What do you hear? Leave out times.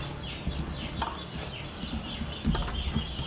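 Chickens clucking in the background over a steady high trill, with scattered short knocks as duck eggs are set one by one into an aluminium pot of water.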